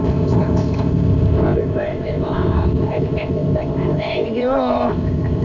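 Voices talking in the background over a steady low engine rumble of motor traffic close by.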